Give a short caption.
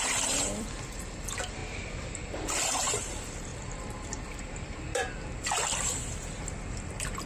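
Water poured from a bowl into a pan of sugar for sugar syrup, in three separate pours.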